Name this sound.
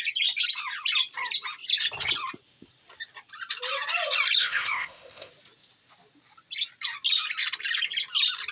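budgerigar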